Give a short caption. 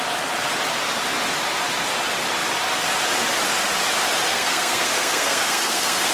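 O gauge three-rail model trains running on metal track.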